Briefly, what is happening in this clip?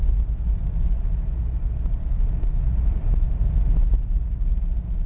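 Interior cabin noise of a 1969 Cadillac factory limousine cruising at about 55 mph: a steady low rumble of its V8, tyres and wind that holds even throughout.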